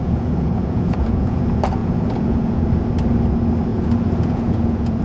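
Steady car noise heard from inside the cabin: a low rumble with a constant hum and a few light clicks.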